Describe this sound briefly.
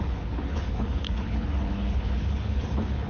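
Interior of a moving bus: the low, steady rumble of the engine and tyres on the road grows louder as it gathers speed, with a faint steady hum and scattered small rattles and clicks from the cabin.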